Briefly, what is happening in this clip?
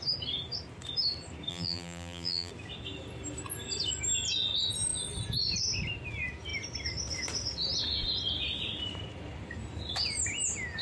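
Small birds chirping in many quick, high calls, some sliding downward in pitch. Over them come a few sharp snaps as green leaves are torn off the plants by hand.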